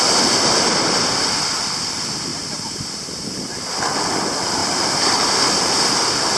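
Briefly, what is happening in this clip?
Small waves breaking and washing up the sandy shore, with wind buffeting the microphone.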